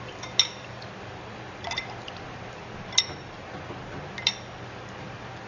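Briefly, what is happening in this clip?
A metal spoon clinking against a ceramic bowl as sauce is scooped and spooned over poached chicken.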